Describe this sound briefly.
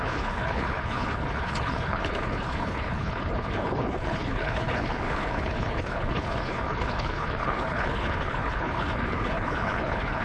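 Wind buffeting a bike-mounted camera's microphone at about 30 mph, over road and tyre noise from a racing bicycle, with a steady whirring hum through it.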